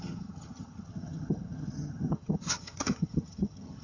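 A run of short knocks and clunks, about seven spread through the second half, with one sharper clack near the middle: gear and metal fittings being handled in the back of a box truck's cargo area.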